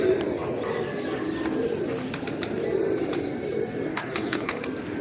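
Domestic pigeons cooing in low, rolling coos, with a quick run of sharp clicks about four seconds in.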